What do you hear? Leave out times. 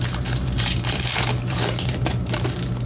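Foil wrapper of a Topps baseball card pack crinkling and tearing as the pack is opened.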